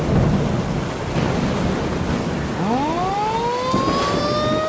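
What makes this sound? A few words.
warning siren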